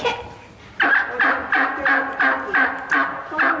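Hen turkey calling in a quick series of short yelps, about three a second, starting about a second in after a brief lull. These are the calls of a hen separated from her flock.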